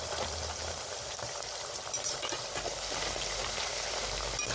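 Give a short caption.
Onion pakoras sizzling in hot oil as they deep-fry, a faint, steady crackle and hiss with a few light clicks.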